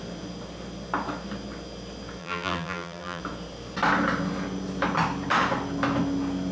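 Utensils scraping and clinking against a nonstick metal loaf pan as a baked cake is loosened from its sides and a piece is lifted out. A string of sharp knocks and scrapes, the loudest about three and a half and five seconds in.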